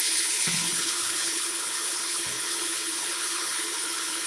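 Steady sizzling hiss of onions frying in olive oil in an electric multicooker on its sauté program, with a few soft knocks as frozen chicken thighs are handled and pulled apart.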